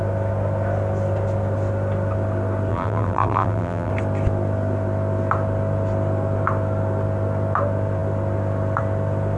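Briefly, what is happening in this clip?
Metal spoon clicking and tapping against thin plastic cups and a plastic bowl while catfish feed pellets are scooped and portioned.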